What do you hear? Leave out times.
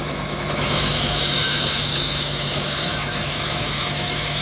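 Bench grinder running with a steady hum while a strip of buffalo horn is pressed against its grinding wheel, making a harsh grinding hiss.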